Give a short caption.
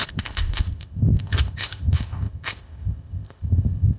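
Gunfire from two AR-style rifles. A few scattered sharp cracks come first.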